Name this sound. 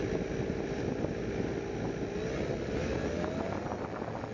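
quadcopter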